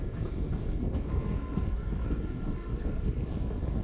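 Nandigram Express passenger train running with a steady rumble of wheels on track. A steady high whine joins about one and a half seconds in.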